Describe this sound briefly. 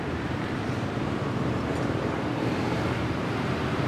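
Diesel locomotive running as it shunts the Gajayana passenger coaches at a distance.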